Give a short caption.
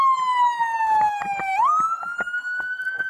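Loud police car siren wailing.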